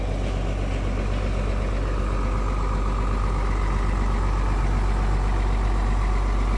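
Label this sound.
bus engine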